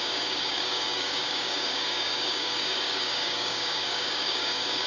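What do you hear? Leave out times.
A DC TIG welding arc from a Forney Easy Weld 180 ST at about 80 amps hisses steadily on steel plate over a low electrical hum.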